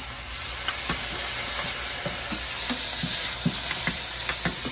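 Shrimp and garlic sizzling in hot oil in a frying pan, with two wooden spatulas scraping and tapping the pan at irregular moments as the food is stir-fried.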